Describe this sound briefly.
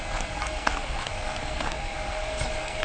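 Computer mouse scroll wheel clicking in quick, irregular runs as a long file is scrolled, over a steady electrical hum.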